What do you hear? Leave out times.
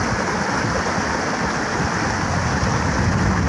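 Water rushing steadily over a small waterfall, pouring over a low dam of branches and debris.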